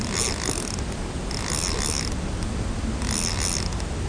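Spinning reel working during the fight with a large fish, giving faint, scratchy bursts about every second, each lasting about half a second.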